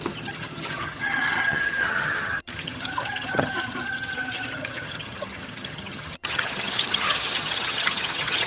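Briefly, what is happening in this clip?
Chicken wings deep-frying in a wok of hot oil.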